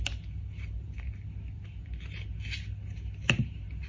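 Foil Pokémon booster pack wrapper crinkling and rustling as the pack is opened by hand, with scattered small crackles and one sharper tap about three and a half seconds in.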